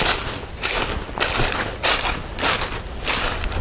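Footsteps through dry fallen leaves on a woodland floor: a soft rustle with each step at a steady walking pace, about two steps a second.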